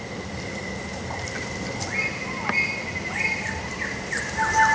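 Outdoor evening ambience fading in: an even hiss with a thin steady high tone, and high whistled calls repeating every half second or so, with a fast run of short chirps near the end.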